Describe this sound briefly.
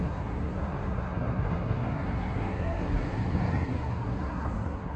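City street traffic.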